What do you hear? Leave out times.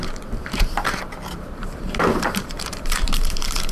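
Foil trading-card pack wrapper crinkling and tearing as it is handled and opened.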